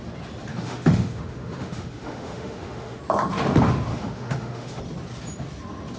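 Bowling ball crashing into the pins about three seconds in, a sudden clatter that lasts about a second. A sharp thud comes about a second in, over the steady din of a busy bowling alley.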